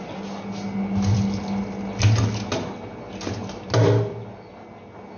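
Boiled taro being drained into a colander in a kitchen sink: hot cooking water pouring and splashing down the drain in several surges, with a loud metallic clank of the pot about three and a half seconds in.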